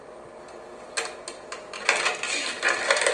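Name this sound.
balloon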